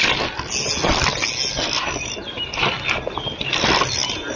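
Light, irregular clicks and rustles of a spinning rod and reel being handled.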